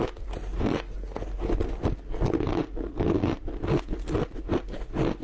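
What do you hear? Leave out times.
Lumps of frozen shaved ice being bitten and chewed.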